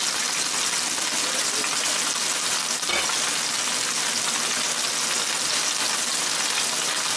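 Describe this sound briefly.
Meatballs frying in oil in a cast iron skillet, a steady hissing sizzle. Three sharp pops break through it.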